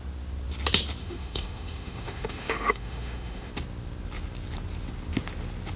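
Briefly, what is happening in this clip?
A child's bat striking a ball off a batting tee.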